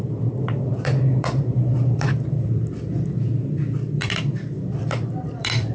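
A stirring utensil clicking against a glass bowl while a thick mayonnaise-and-cream dressing is mixed: about eight sharp clicks at uneven intervals, a couple of them doubled, over a low steady hum.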